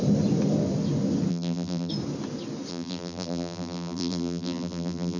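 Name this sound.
birds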